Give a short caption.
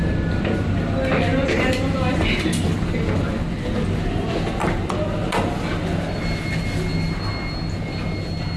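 Hitachi elevator doors sliding shut after the door-close button is pressed.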